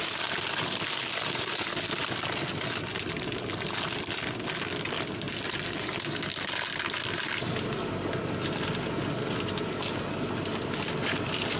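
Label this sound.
paper wrapper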